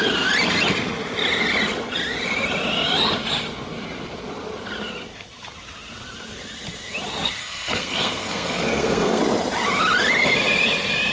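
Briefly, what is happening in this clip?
Arrma Granite 4x4 BLX radio-controlled monster truck running on a 3S battery: its brushless motor whines in steep rising glides as it accelerates, in repeated bursts of throttle with easing-off between.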